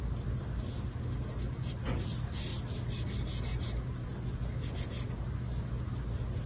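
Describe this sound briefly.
Pencil drawing on paper: short, irregular scratching strokes of graphite on the sheet, over a steady low hum.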